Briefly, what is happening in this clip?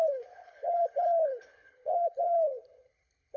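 Spotted dove cooing: a long run of short, evenly repeated low notes, each dropping slightly in pitch.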